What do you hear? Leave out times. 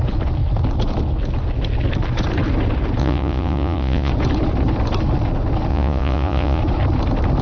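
Wind buffeting the microphone in a heavy, steady low rumble, over the crunch and rattle of a mountain bike rolling along a loose stony dirt road, with many small clicks and knocks from the stones and the bike.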